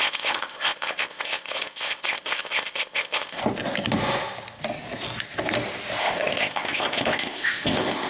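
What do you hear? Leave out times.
Oil filter cutter's wheel scoring round the steel can of a used Wix oil filter as the can is turned by hand.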